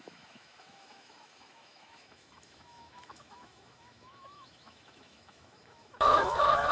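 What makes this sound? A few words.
chickens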